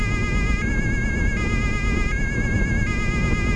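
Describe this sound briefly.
Steady road and engine noise inside a car at Autobahn speed.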